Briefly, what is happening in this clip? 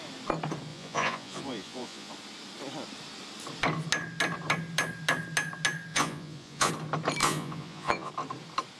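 Hand tools on steel bolts and a steel splice plate: scattered metal clicks.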